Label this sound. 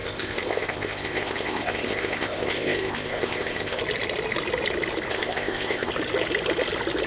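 running water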